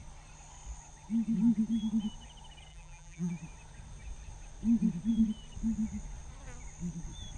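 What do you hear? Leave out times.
Southern ground hornbills booming.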